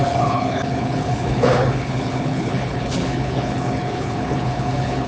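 Steady mechanical hum with a faint high steady tone, and a short clatter about one and a half seconds in.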